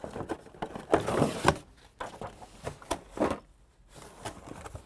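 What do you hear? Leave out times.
Cardboard and blister-packed Hot Wheels cars on their card backs scraping and rustling as they are handled in a cardboard shipping case, with irregular taps and knocks.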